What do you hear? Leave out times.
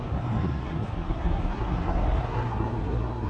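Street traffic noise with a low rumble.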